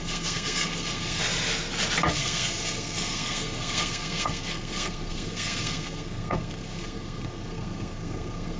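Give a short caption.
Paper towel rustling and rubbing as engine parts are wiped by hand.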